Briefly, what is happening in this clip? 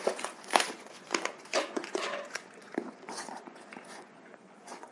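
A cardboard box and its brown paper wrapping being torn open and crumpled by hand, in irregular crackling, tearing bursts with short pauses in between.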